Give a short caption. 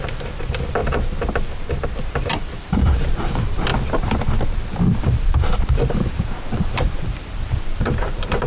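Irregular small clicks, taps and knocks of hands and a screwdriver working the wiring terminals of a wall-mounted solar charge controller.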